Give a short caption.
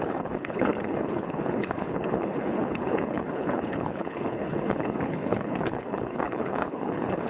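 Road-bike riding noise heard through a handlebar-mounted action camera: a steady rush of tyres on tarmac and wind on the microphone.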